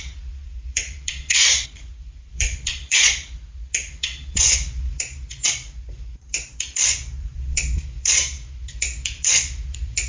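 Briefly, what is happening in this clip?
Teflon-coated Nabalis Vulp balisong being flipped.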